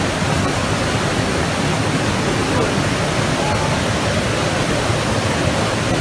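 Steady, even rushing noise that holds the same loudness throughout.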